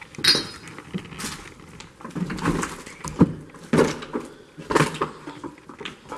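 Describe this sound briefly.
Footsteps and shifting debris on a littered floor.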